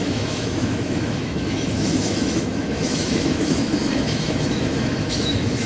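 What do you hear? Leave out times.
Double-stack intermodal container well cars rolling past: a steady rumble of steel wheels on rail, with wheel clatter and brief high-pitched wheel squeals scattered throughout.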